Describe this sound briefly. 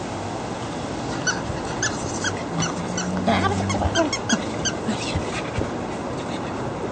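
Five-week-old Havanese puppies whimpering in many short, high-pitched peeps.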